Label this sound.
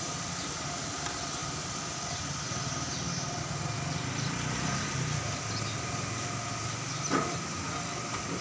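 machine drone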